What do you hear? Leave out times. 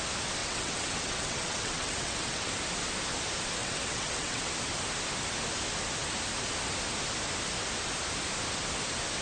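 Steady white noise hiss.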